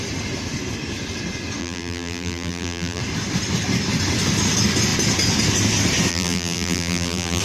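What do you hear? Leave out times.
Freight train wagons rolling past: the steady rumble of steel wheels on the rails with a continuous clatter as the wheelsets run over the rail joints.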